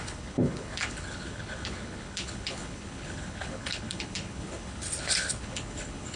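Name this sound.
paper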